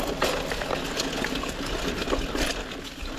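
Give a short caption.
Trek Marlin 6 hardtail mountain bike riding over dirt singletrack: tyres rolling and crunching on the trail, with sharp clicks and rattles from the bike over bumps and low rumble on the microphone.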